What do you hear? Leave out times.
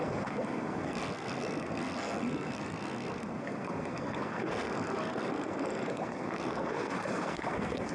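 River water rushing steadily over a gravel bed, with a few faint ticks.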